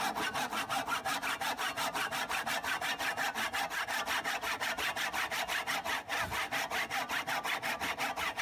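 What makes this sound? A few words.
hand saw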